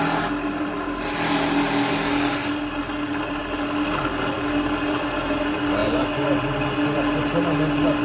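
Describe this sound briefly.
Wood lathe running with a steady motor hum while a narrow gouge cuts a spinning pen blank on a pen mandrel.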